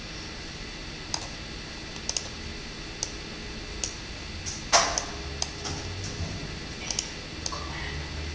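Computer mouse clicking: a dozen or so single, irregularly spaced clicks, one louder than the rest about four and a half seconds in.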